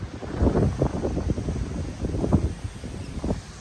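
Gusty wind buffeting the microphone, rising and falling irregularly.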